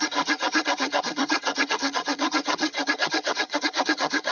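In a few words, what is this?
hand saw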